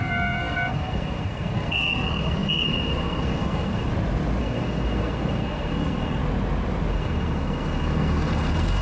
Gengsheng Rd., Yuli Township - In the railway level crossing
In the railway level crossing, Train traveling through
Zoom H2n MS +XY